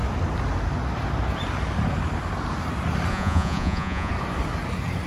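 Steady low rumble of wind on the microphone mixed with city traffic noise while walking outdoors.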